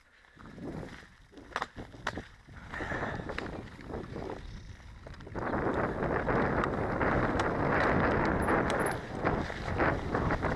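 Cannondale Lefty full-suspension mountain bike rolling on a dirt trail: tyre noise with a few sharp rattles and knocks from the bike over bumps. About halfway through, a louder, steady rush of tyre and wind noise on the microphone takes over.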